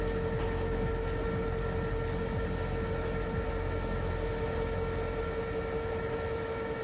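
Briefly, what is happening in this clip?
Lifeboat davit winch hoisting the enclosed lifeboat: a steady whine with overtones over a constant low rumble.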